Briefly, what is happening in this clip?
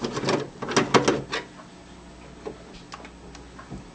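Small clicks and light metallic knocks from hands handling screws and the sheet-metal case of an opened HP Slimline desktop computer.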